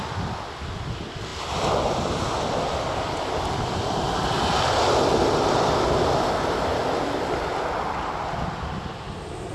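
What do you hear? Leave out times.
Small waves breaking and washing over a pebble beach.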